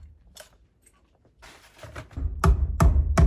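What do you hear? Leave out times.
Clicks and knocks of wires and a plastic electrical junction box being handled overhead.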